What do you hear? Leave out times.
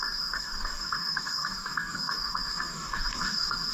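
Insect chorus.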